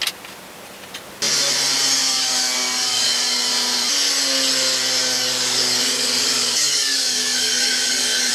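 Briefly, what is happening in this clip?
Power tools working metal in a montage of short stretches, a benchtop drill press drilling among them. A few faint handling clicks come first.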